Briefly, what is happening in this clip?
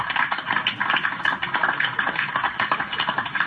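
Fast, dense clattering of rifles being slapped, spun and passed from hand to hand in a drill, many sharp clacks running close together without a break.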